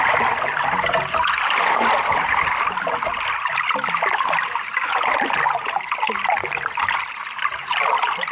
nida pier hydrophone under water - Nida pier hydrophone under water
Recorded in Lithuania in October 2008.